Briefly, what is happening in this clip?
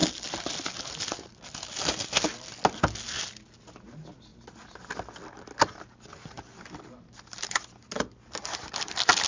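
Crinkling and rustling of a Panini Rookie Anthology hockey card box being unwrapped and opened by hand, with light scrapes and taps of cardboard as the lid comes open.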